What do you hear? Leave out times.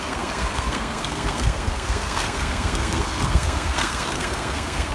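Shallow seawater lapping and trickling over rocks at the shore: a steady wash with small splashing ticks. A low wind rumble on the microphone sits beneath it.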